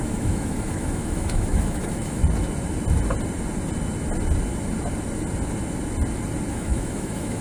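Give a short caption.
Cabin noise of a Boeing 777-200ER rolling on the runway just after landing: a low rumble of wheels and engines that slowly fades as the aircraft slows, under a steady airflow hiss.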